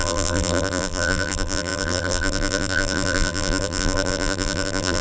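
A thin metal stirring tool rattling against the inside of a small glass jar as paint is stirred briskly, making rapid, even clicking.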